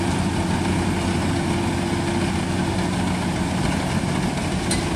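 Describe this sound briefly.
Diesel engine of a Maxxi NDR 102L crawler rice combine harvester running steadily as the machine is manoeuvred.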